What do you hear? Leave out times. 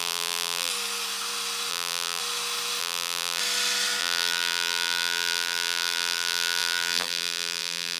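Morphy Richards personal blender's motor blending a smoothie of fruit, seeds and milk.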